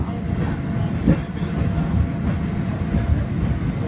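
Hong Kong Peak Tram car climbing its track, heard from inside the car: a steady low rumble of the car on its rails, with a few sharp knocks and a faint steady hum.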